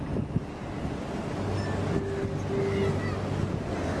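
Wind buffeting the microphone over open-air riverside city ambience, with a steady low hum coming in about one and a half seconds in.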